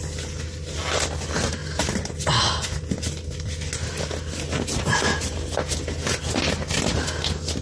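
Thin disposable gloves being pulled on and stretched over the hands: irregular soft crinkling and rustling with scattered light clicks, over a faint steady low hum.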